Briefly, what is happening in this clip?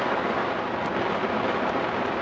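Steady, loud rush of wind over the microphone of a glider-mounted camera in flight, from the airflow past the hang glider.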